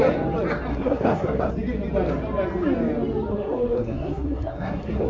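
Several people talking at once: lively chatter of a small group.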